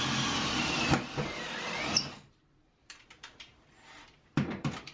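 Cordless drill running as it bores holes into a wall, its motor note dipping about a second in and stopping about two seconds in. A few light clicks and knocks follow.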